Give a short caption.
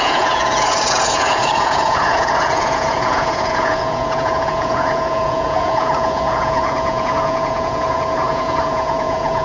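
Radio-controlled toy truck driving over gravel, its motor giving a steady whine under the crunch of its tyres.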